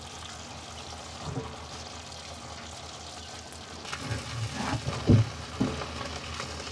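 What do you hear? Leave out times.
Knife chopping green onions on a cutting board, quick sharp taps in irregular runs for most of the first two-thirds.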